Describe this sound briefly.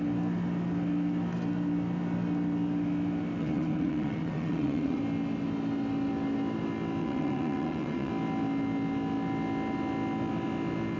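Boeing 747-400's GE CF6-80C2 turbofan engines heard from inside the passenger cabin during the climb after takeoff: a loud, steady jet drone with several humming tones over a rushing roar.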